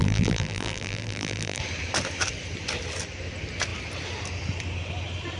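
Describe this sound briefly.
Indistinct background voices over a steady low hum.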